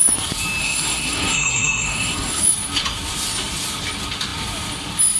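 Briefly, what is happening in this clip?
Selective soldering machine and workshop machinery running.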